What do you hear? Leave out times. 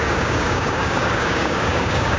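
Steady wind and road noise of a car driving fast, heard from inside the car.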